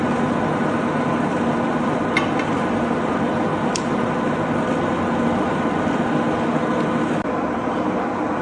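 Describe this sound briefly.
Metal tools clicking, knocking and scraping on steel bearing parts in short bursts.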